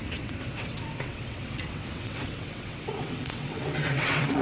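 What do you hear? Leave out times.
Potato-cauliflower stuffed paratha sizzling in ghee on a hot iron tawa. A fork presses and scrapes it against the pan, giving several short spells of louder sizzling and scraping.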